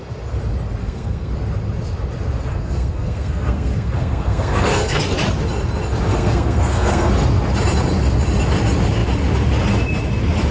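Freight cars (gondolas and covered hoppers) rolling past on steel rails: a steady low rumble of wheels on track that grows louder over the first few seconds. Sharp clicks and clanks come as wheel sets pass, thickest about five seconds in, with a brief high squeal near the end.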